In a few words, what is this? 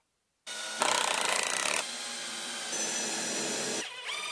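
cordless drill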